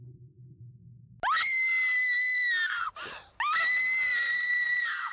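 A young woman screaming in terror: two long, very loud, high-pitched screams, starting about a second in, with a sharp gasping breath between them; the second scream fades away at the end.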